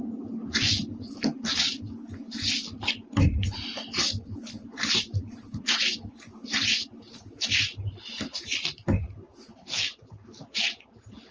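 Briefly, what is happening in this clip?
Bread dough kneaded by hand on a plastic mat.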